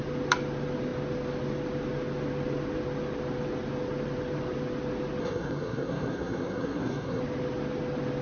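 Steady machine hum with a constant tone, and a single light click about half a second in.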